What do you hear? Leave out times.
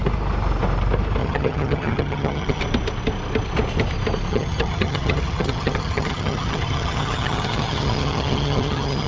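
Diesel engine of a heavily loaded Hoa Mai log truck pulling under load as it creeps forward through mud on a chained rear tyre.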